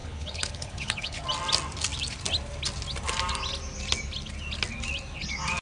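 Baby chicks peeping in many quick, high chirps while feeding, with scattered sharp taps of beaks pecking at the feed; the sound cuts off suddenly near the end.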